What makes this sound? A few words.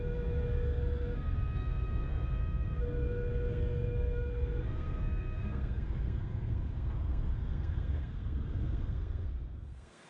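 crossing alarm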